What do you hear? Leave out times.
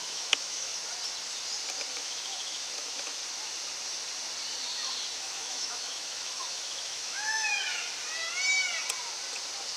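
Outdoor ambience with a steady high chorus of birds chirping.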